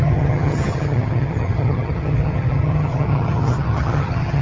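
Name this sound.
bus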